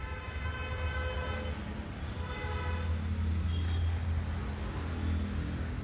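A vehicle horn sounding twice, a long steady toot and then a shorter one, over the low rumble of a passing motor vehicle that grows louder after the horn.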